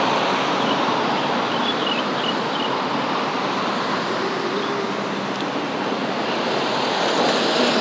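Steady hiss of road traffic on a wet road, growing a little louder near the end as a vehicle passes.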